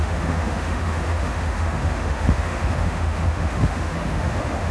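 Steady rush of wind and water over the low drone of a motorboat's engine while towing, heard from aboard the boat, with two brief thumps about two and three and a half seconds in.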